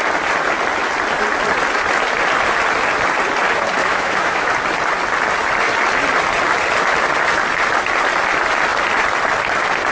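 Audience applauding steadily, a dense patter of many people clapping that grows a little fuller and louder in the second half.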